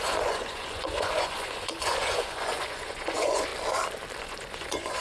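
Chicken pieces sizzling in oil in a metal kadai as they begin to release their juices, while a spatula stirs and scrapes them. A few sharp clacks of the spatula against the pan stand out above the steady sizzle.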